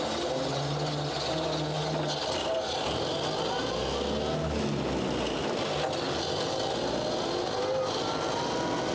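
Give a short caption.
A 1929 Ford Model AA truck's four-cylinder side-valve engine running under way as the truck pulls off and drives on, heard from inside the cab. Its note rises and falls with the revs.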